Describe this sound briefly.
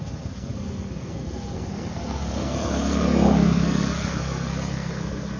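Passing road traffic: a motor vehicle's engine running.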